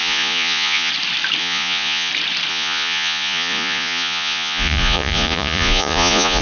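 A soft, steady hiss like gentle water. About four and a half seconds in, louder close knocks, clicks and rustling start as a small redfin is handled on the kayak.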